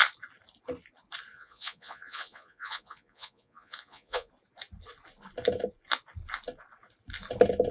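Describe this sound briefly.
A person chewing a mouthful of food close to the microphone, with crisp crunching and wet mouth clicks throughout.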